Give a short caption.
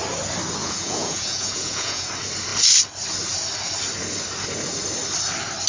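Steady hiss of a handheld gas torch flame heating a tractor flywheel's ring gear so it expands to go on.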